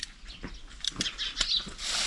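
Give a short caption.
Small birds chirping over outdoor rural ambience.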